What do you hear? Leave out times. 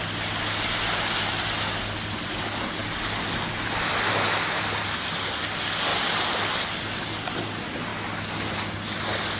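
Sea surf washing onto a sandy beach.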